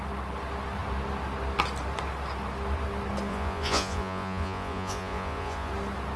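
Someone eating eggs and sardines with a spoon: a few soft clicks and mouth sounds, the sharpest about one and a half and three and a half seconds in, over a steady low hum.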